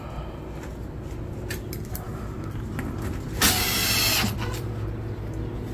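A couple of light clicks, then a loud scuffing rustle lasting just under a second as the phone's microphone rubs against a cotton shirt, over a faint steady low hum.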